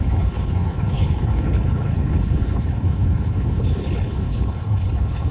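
Steady low rumble of vehicles on a busy road, with a brief thin high squeal about four seconds in and again near the end.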